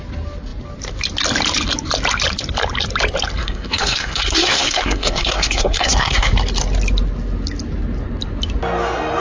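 Water pouring and splashing in quick, irregular splashes and drips while mud is washed off small toy cars.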